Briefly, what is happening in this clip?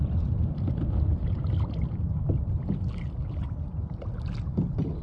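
Kayak paddles dipping and splashing in calm lake water, with small drips and water lapping at the hull, over a low steady rumble.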